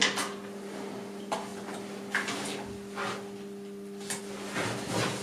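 Small clicks and knocks of a cordless drill and screw being handled as a screw is set on the bit, spaced about a second apart, over a faint steady hum. The drill's motor does not run.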